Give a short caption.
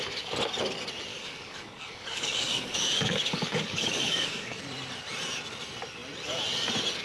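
High-pitched whine of radio-controlled monster trucks' electric motors and gears as they race, swelling and fading with the throttle.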